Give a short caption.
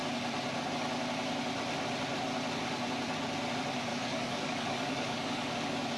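Turbocharged racing drag boat engine idling steadily in the pits.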